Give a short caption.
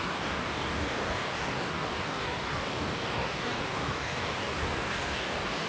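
Mountain stream water rushing over rocks in a small cascade, a steady, even rush.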